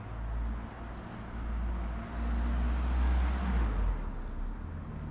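A car passing close by: engine and tyre noise build up, peak between two and a half and three and a half seconds in, then fade.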